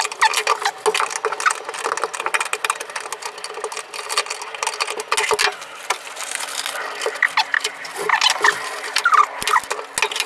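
Small irregular clicks, clinks and rustles of gloved hands handling locking pliers and a wrench on fibreglass, with a sharper knock about five seconds in. It sounds thin, with no low end.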